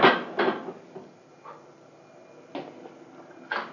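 Enamel saucepan clattering on the metal grate of a gas stove while a burner is lit with a match: a loud clatter about a third of half a second in, then a few sharp knocks of the pan on the grate.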